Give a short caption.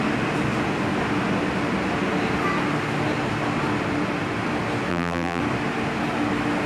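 Interior running noise of an MTR M-Train metro car, heard by a passenger door.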